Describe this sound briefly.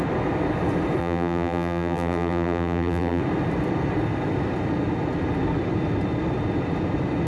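Steady cabin noise of an airliner in flight, heard inside the cabin: a constant roar of the engines and airflow, unchanging throughout.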